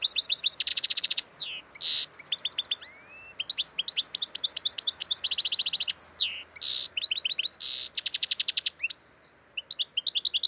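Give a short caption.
European goldfinch singing: phrases of rapid, twittering trills made of fast repeated high notes, broken by short pauses.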